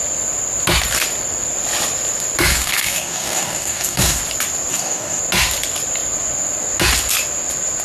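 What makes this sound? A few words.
tool strikes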